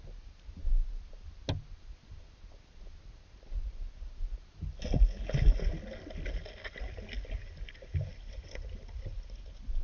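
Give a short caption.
Muffled underwater sound inside a wire minnow trap in a creek.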